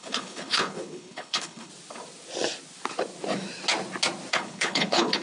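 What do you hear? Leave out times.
Irregular sharp clicks and knocks from the metal wing-root fittings of a Kitfox light aircraft as a folded wing is worked by hand into place for its pin.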